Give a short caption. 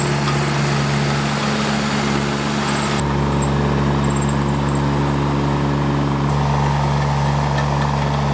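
Tracked mini skid steer's engine running steadily, driving an S14 stump grinder attachment whose cutting wheel spins free above the stump.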